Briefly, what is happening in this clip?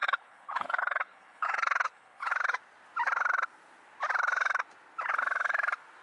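Wild turkey tom gobbling over and over. The calls start faint, grow louder.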